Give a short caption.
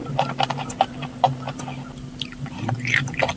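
Close-up biting and chewing of crumbly grey clay: quiet.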